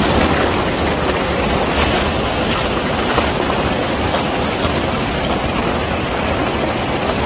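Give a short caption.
Shallow rocky stream rushing over stones.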